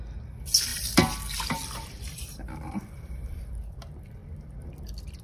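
Chicken stock poured from a measuring cup into an Instant Pot's stainless steel inner pot over uncooked rice, a splashing pour of about two seconds, with a couple of sharp knocks near its start.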